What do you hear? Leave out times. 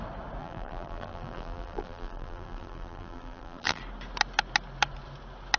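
Car driving on an open road, heard from inside the cabin: a steady low rumble of engine and tyre noise.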